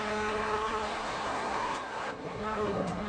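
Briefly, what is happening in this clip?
A car engine heard from inside the cabin while driving on a race track.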